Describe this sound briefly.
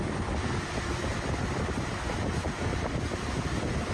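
Passenger train running along the track, heard from an open carriage window, with wind rushing over the microphone in a steady noise.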